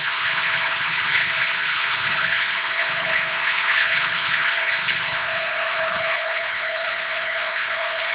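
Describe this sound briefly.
INGCO SPG3508 450 W electric HVLP spray gun running and spraying paint: its motor gives a steady high whine over a constant hiss of air and paint.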